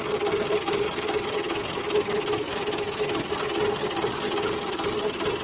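Engine running steadily for a toy loader tractor on the move, an even mechanical drone without revving.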